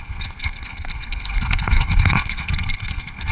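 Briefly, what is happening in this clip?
Rocky Mountain Flatline downhill mountain bike rattling and clattering over a bumpy dirt trail at speed, a constant run of small knocks from the chain and frame, with heavier jolts now and then.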